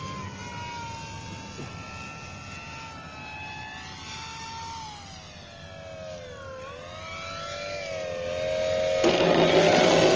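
Electric motor and propeller of an FMS PA-18 Super Cub 1700mm RC model plane running in flight, a steady whine whose pitch dips and recovers about halfway through as it passes. Near the end it gets suddenly louder and the whine rises as the motor spins up on the runway.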